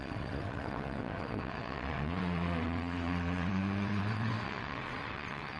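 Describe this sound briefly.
Steady jet whine and rumble from a Boeing 737-700 on the apron during pushback and engine start.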